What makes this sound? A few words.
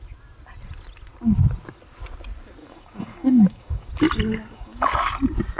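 human grunt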